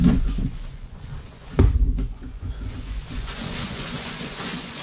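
Unboxing handling noise as a tackle organiser bag is freed from its white packaging wrap: two dull knocks, the louder one just under two seconds in, then a steady crinkling and rustling of the wrapping.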